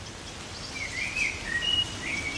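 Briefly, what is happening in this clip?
Light rain in woodland: a steady hiss of drizzle with fine drops pattering on leaves and branches.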